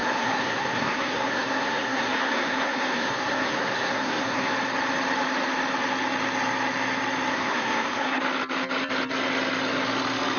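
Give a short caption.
SIP Hydroptic 8 jig borer running steadily, its boring bar feeding down to bore a cylinder of a cast-iron AMC/Jeep 258 engine block oversize.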